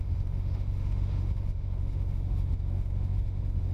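Engine and road noise heard inside a small van's cabin while it drives: a steady low rumble that holds the same pitch throughout.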